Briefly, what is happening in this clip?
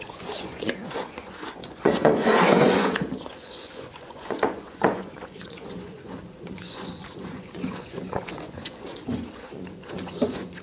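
Several people biting and chewing pieces of watermelon close to the microphone: wet mouth noises and short crisp crunches.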